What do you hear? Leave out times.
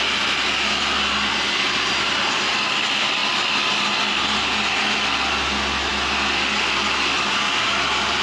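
Handheld electric polisher with a foam pad running steadily against a truck's painted steel hood, a continuous whirring hum as it polishes the paint.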